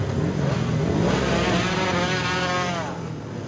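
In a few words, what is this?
motorcycle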